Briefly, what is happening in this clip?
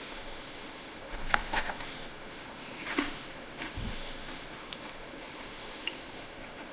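Close-miked eating sounds: a man chewing fried chicken and tearing a piece apart by hand.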